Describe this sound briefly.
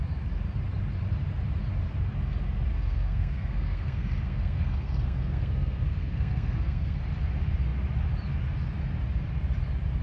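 Steady low rumble and hiss of an airliner's jet engines at taxi idle as it turns on the runway, mixed with passing road traffic.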